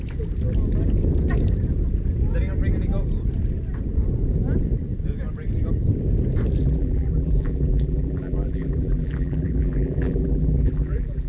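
Wind buffeting the camera's microphone in a steady low rumble, with faint voices now and then in the background.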